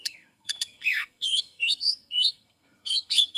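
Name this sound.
magpie-robin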